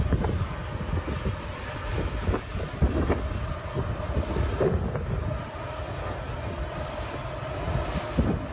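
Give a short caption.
Boeing C-17 Globemaster III's four turbofan engines running on the ground: a steady jet rumble with a steady whine over it, with wind buffeting the microphone.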